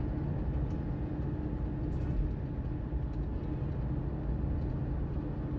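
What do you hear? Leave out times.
On-board sound of a Mercedes-Benz Citaro O530 single-deck bus cruising at speed: diesel engine and road noise running steadily with a constant hum and no gear changes or stops.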